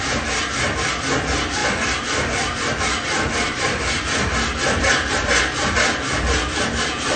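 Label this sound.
body file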